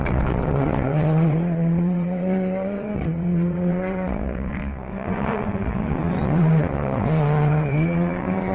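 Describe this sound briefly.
Ford Fiesta R5 rally car's turbocharged 1.6-litre four-cylinder engine driven hard, its pitch repeatedly climbing under acceleration and dropping through gear changes and braking for corners.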